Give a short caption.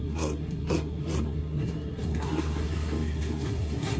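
A man slurping flat kishimen noodles fast, in runs of short, sharp slurps with brief pauses between, over a steady low hum.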